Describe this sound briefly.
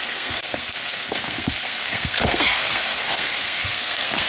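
Stones knocking and thudding as they are lifted and set down on rocky ground, with dry leaves rustling underfoot, over a steady hiss.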